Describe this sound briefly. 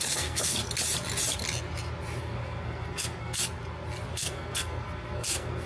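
Aerosol spray can of enamel paint hissing in short bursts.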